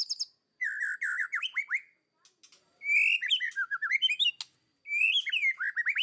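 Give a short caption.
White-rumped shama (murai batu) singing.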